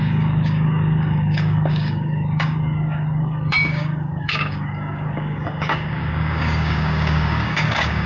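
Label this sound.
rooster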